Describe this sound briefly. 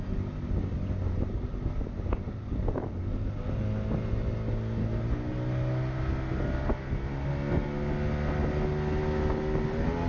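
Small boat's motor running under way.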